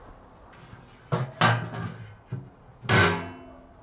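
Sheet-steel lid being set down and settled onto a grinder's coolant sump tank: a few sharp metal clanks, the loudest about two and a half seconds in.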